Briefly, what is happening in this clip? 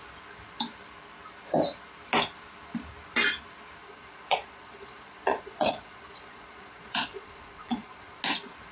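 Chicken feet in sauce sizzling in a wok, with a wooden spatula stirring and knocking against the pan.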